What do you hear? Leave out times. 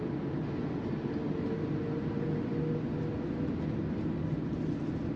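Steady cabin noise inside an Airbus A380 taxiing on the ground: an even rumble and hiss from the engines and airflow.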